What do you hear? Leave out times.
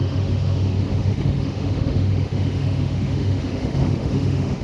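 A ferry's engine running steadily with a low drone while underway, with the wake's water rushing along the hull.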